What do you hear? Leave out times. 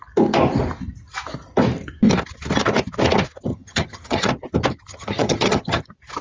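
Gloved hands handling a washing machine's sheet-metal base frame and removing one of its threaded feet.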